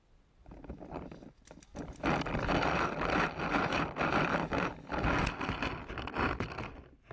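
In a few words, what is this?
paintball marker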